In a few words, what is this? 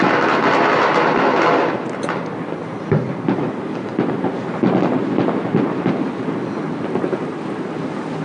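firecracker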